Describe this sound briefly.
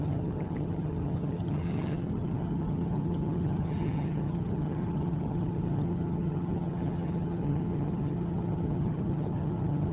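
A small motor humming steadily.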